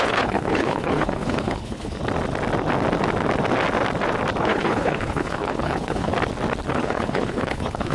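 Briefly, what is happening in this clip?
Wind rushing over the bare microphone of a helmet-mounted action camera on a moving motorcycle, gusting up and down, with the motorcycle's running and road noise underneath.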